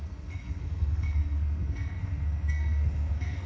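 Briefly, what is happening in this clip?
Amtrak GE P32AC-DM passenger locomotive arriving at a station platform.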